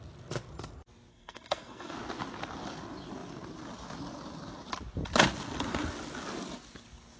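Skateboard wheels rolling on pavement, a steady rumble through the middle, with several sharp clacks of the board hitting the ground; the loudest clack comes about five and a half seconds in.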